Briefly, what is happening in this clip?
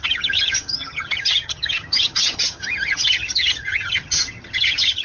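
A flock of budgerigars chattering and warbling without a break, thick with quick chirps and squawks.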